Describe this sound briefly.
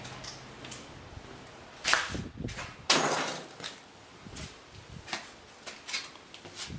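Footsteps on a floor strewn with plaster debris and grit.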